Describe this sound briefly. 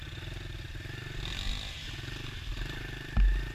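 Dirt bike engine running as the bike rides along a trail, rising and falling with the throttle. Several sharp low thumps are heard along the way.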